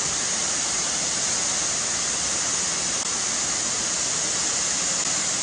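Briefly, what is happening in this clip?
Fast-flowing flash floodwater rushing down a street, a steady noisy rush.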